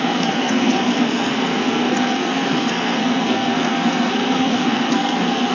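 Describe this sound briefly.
Steady machine hum with an even hiss, like a running fan or air conditioner, holding level throughout.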